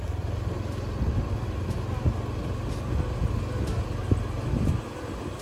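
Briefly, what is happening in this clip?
Low rumble from riding a bicycle along a rough concrete lane: wind buffeting the phone's microphone and tyres rolling, with scattered knocks and rattles from the bike.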